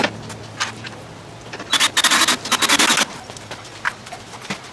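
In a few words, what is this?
drill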